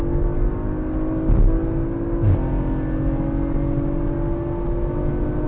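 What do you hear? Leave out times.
Audi RS4 B9's tuned 2.9-litre twin-turbo V6 under hard acceleration, heard from inside the cabin.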